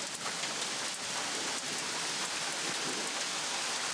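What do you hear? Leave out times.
Steady rain falling, with thunder rumbling low several times.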